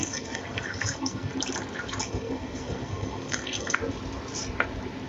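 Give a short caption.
Water being poured into a small bowl of dark sauce, splashing and trickling in irregular spurts.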